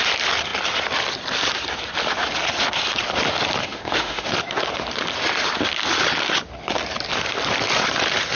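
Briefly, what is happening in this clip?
Crinkly packaging being handled and unwrapped close up.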